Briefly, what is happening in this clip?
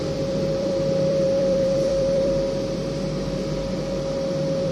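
Oral dissolving film strip-making machine running: a steady mechanical hum and rush of air with a constant whine held on one pitch.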